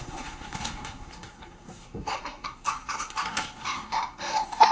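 A large paper shopping bag rustling and crackling over a toddler's head, then a young child's giggles and excited squealing laughter from about halfway.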